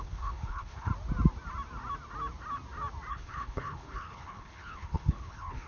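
A flock of birds calling, faint: a busy, overlapping chorus of short hooked calls. Under it is a low rumble of wind on the microphone, with a thump about one and a half seconds in and another near the end.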